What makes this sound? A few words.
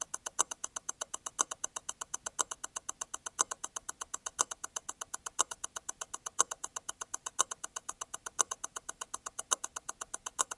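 watch movement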